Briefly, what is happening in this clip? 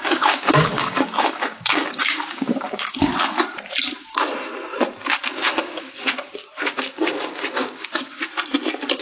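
Close-miked eating sounds.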